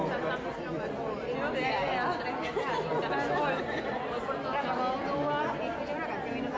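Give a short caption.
Many people talking at once in a large room: overlapping, unintelligible conversations of a group working in small discussions.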